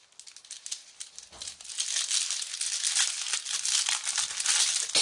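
Clear plastic packaging crinkling as it is handled and opened. Faint at first, louder from about one and a half seconds in, with a loud burst of crackling near the end.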